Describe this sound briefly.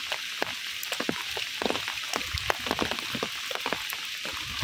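Steady rain falling on floodwater: a dense, even hiss of drops hitting the water surface.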